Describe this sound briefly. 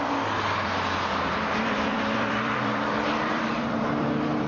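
Several cars passing one after another at speed through a bend, their engine notes overlapping and rising in pitch in steps as they accelerate and shift gears, each swelling and fading as it goes by.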